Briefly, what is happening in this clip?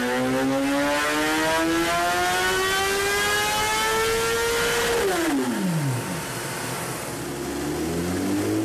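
2016 Kawasaki ZX-10R inline-four running through a Brock's Predator titanium slip-on exhaust with its dB killer fitted, revved on a chassis dyno.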